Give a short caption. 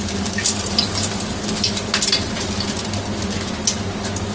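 Battered chicken wings deep-frying in a wok of hot oil.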